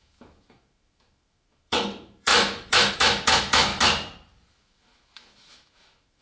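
Claw hammer driving a finish nail into plywood: about seven sharp blows in quick succession, starting a little under two seconds in and coming faster toward the end. The last blow leaves a brief metallic ring. A few faint knocks come before the blows.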